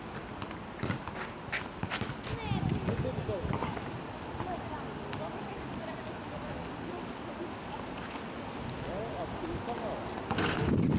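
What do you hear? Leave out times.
Basketball bouncing on an outdoor asphalt court.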